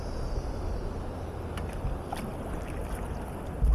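Steady rush of moving river water around a kayak. About three and a half seconds in, a loud knock and splash as the paddle is dug into a stroke.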